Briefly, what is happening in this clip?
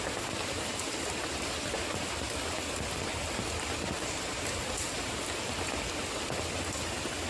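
Steady rain falling.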